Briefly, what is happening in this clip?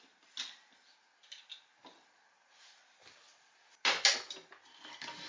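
Irregular clinks, knocks and clatters as a metal table lamp and other furnishings are lifted, handled and moved.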